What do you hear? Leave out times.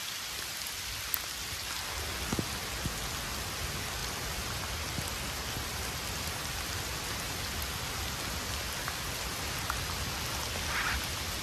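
Steady rain falling, an even hiss with a few scattered faint taps of drops.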